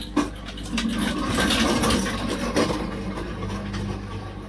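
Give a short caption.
Light scratching and a couple of short clicks from hands handling freshly cast soft plastic lures and a small metal mold on a stainless steel tabletop, over a steady low hum.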